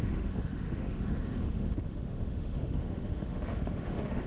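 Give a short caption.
Twin-turbocharged Rover 3.9-litre V8 in an off-road buggy, running under way and heard from the driver's seat.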